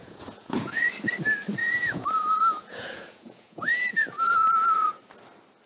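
A person whistling a short two-note phrase twice: a high note, then a lower held note. A single sharp knock comes just before the first phrase.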